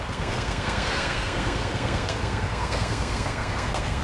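Steady road traffic noise: a low rumble and hiss of vehicles on the adjacent street.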